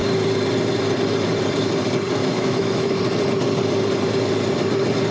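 1990 Sea-Doo SP's two-stroke Rotax 587 twin idling steadily, just after being started.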